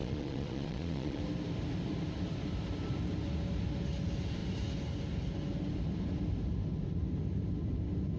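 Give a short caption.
Twin turbofan engines of an Embraer E175 jet heard from inside the cabin during the takeoff roll.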